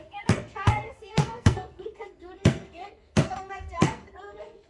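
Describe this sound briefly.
Basketball bouncing on a concrete patio: many sharp thuds at irregular intervals, under near-constant talking.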